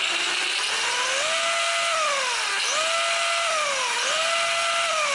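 Surpass Hobby 5900Kv brushless motor in an HBX 901A buggy, on the stock ESC, spinning the wheels off the ground: a high motor whine over drivetrain gear noise. The pitch climbs, holds and drops three times as the throttle is pulled and eased, and winds down near the end.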